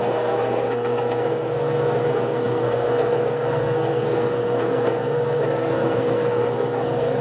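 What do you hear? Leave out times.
Grizzly G0709 gearhead metal lathe running steadily with its spindle turning. The running sound holds one constant tone throughout. The spindle is turning the 5C collet adapter for a dial-indicator runout check.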